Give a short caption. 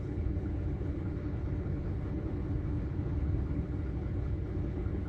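LiAZ-5292.21 city bus's diesel engine idling steadily, an even low hum heard from inside the passenger cabin while the bus stands still in traffic.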